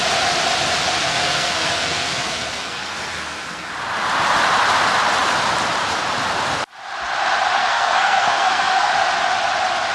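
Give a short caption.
A large stadium crowd cheering and clapping in long swells.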